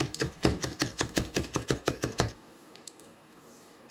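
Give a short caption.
Kitchen prep sounds: a tap runs briefly at the sink while vegetables are rinsed in a plastic container, with clattering. Later a hand-pressed manual food chopper is worked in a long run of rapid, even strokes, chopping vegetables in its plastic jar.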